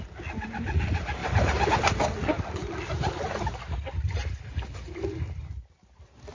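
Feral rock pigeons cooing at close range: a run of low throaty coos in the first half, then short single coos later, over a low rumble that drops out about five and a half seconds in.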